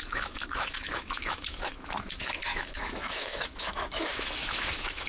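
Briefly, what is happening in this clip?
Close-miked mouth sounds of eating braised pork intestine: chewing and slurping, with a dense, irregular run of wet smacks and clicks.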